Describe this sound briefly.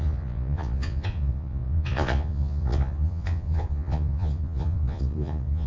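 Scattered light clicks and taps from hands working on a submersible pump's casing.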